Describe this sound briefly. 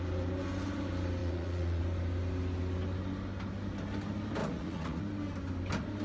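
Diesel engine of a Cat 320 hydraulic excavator running steadily, its note wavering slightly as it works.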